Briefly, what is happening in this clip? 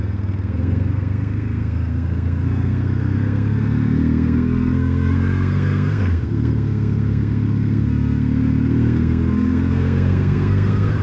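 BMW R1150GS boxer-twin engine slowing down.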